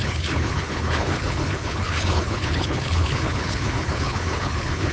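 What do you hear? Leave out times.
Automatic bowling pinsetter running with a steady low mechanical rumble.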